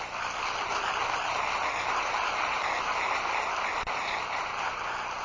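Audience applauding steadily, with a momentary dropout in the sound about four seconds in.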